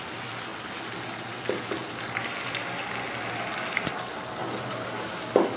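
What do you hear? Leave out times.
Sliced onions sizzling in hot ghee in an aluminium pot, frying toward light brown. A wooden spoon stirs them, knocking and scraping against the pot now and then.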